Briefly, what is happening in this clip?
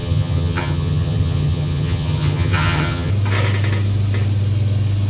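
Steady low hum of aquarium equipment such as a pump or filter.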